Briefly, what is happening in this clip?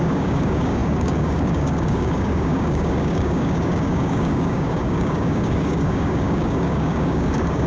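Jet airliner cabin noise in flight: the steady roar of the jet engines and rushing airflow, heard from a window seat inside the cabin.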